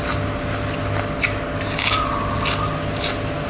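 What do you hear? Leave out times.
A person chewing and crunching a lettuce-leaf wrap of pounded cucumber salad with rice noodles, with scattered sharp wet mouth clicks.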